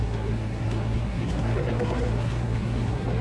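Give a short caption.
Volvo 7000A articulated city bus heard from inside the cabin while driving: a steady diesel engine drone with tyre and road noise on a wet road.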